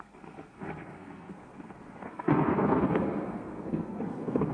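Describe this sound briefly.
Thunder.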